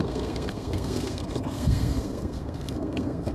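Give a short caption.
A cardboard shipping box bound in heavy packing tape being pulled and worked open by hand.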